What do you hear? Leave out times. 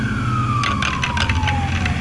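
Fire engine's diesel engine running as the truck pulls out and gets under way, with scattered rattles and clicks.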